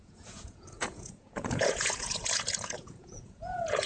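Wet mud squelching and water sloshing in a waterlogged hole as a hand digs down into it, in irregular bursts starting about one and a half seconds in. Near the end a short call that falls in pitch.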